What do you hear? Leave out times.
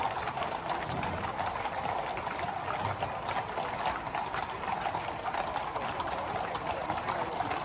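Many horses walking in a procession on a tarmac road, their hooves making a dense, continuous clip-clop clatter that never stops.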